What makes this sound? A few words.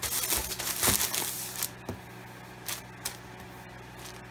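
bread bag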